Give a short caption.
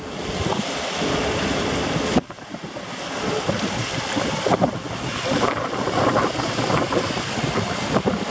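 Water sloshing and splashing in a ship's open-deck pool and hot tub as the ship moves in a rough sea, with wind rushing over the microphone.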